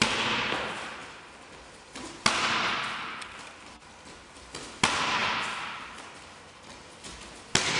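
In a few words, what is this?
kick shield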